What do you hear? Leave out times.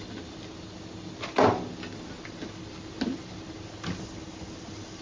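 Kitchen knife cutting shiitake mushrooms on a cutting board.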